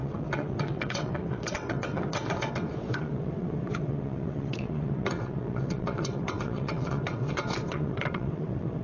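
Steel lug nuts spun off the wheel studs by hand and gathered up, a scatter of sharp metallic clicks and clinks, some ringing briefly, in two flurries.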